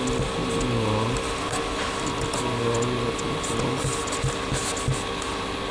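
Scattered single clicks of a computer keyboard and mouse, about eight of them spread irregularly, the loudest about five and a half seconds in.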